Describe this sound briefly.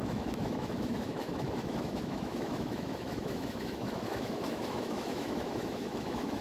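A moving passenger train heard from an open coach window: a steady rumble and rush of wheels on the rails with occasional clacks, growing gradually quieter over the stretch.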